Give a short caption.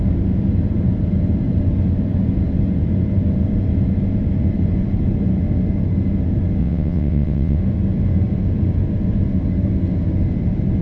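Boeing 767-300ER's jet engines at takeoff thrust during the takeoff roll, heard from inside the cabin: a loud, steady rumble with steady engine tones.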